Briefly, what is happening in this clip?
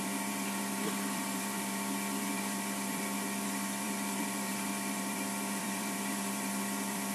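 Steady electric hum, recorded underwater, with one strong low tone and several fainter higher tones over a faint even hiss, unchanging throughout.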